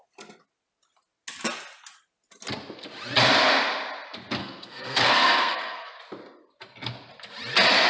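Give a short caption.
Cordless brad nailer driving 3/4-inch fine nails into a glued stair riser.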